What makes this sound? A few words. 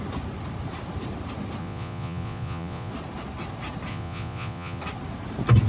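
paintbrush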